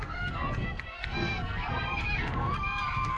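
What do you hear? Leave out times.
Spectators at a youth baseball game yelling and cheering, many voices shouting over one another.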